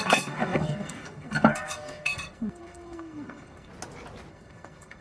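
Heavy lidded cooking pot set down on a metal serving tray with a clatter of metal on metal, then more clanking about two seconds in as the lid is lifted off. Two short pitched calls sound in the background.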